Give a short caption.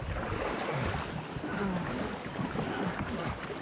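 River water rushing and splashing around an inflatable rubber raft, a steady noisy wash.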